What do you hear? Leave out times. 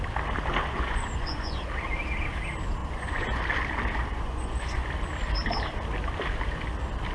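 Riverside ambience: a steady low rumble.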